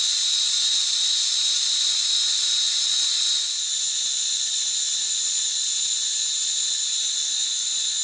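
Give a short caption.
Deckel FP1 milling machine machining a metal strip.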